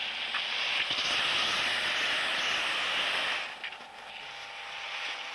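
Cross-country skis hissing and scraping over snow as skiers glide past, with a few sharp clicks near the start. The hiss drops off briefly about three and a half seconds in, then builds again as the next skier comes close.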